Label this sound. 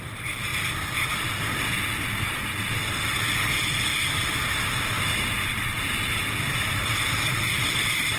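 skis on snow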